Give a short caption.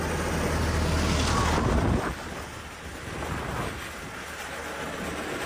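Diesel engine of heavy road-construction machinery running under load with a deep, steady rumble.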